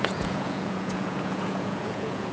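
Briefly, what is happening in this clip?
Boat motor running steadily at trolling speed with a constant low hum, with wind buffeting the microphone and water washing along the hull.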